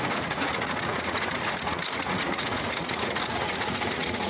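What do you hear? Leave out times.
Tractor engine running under load while a tractor-drawn potato digger's bar-chain elevator rattles steadily, shaking soil off the lifted potatoes.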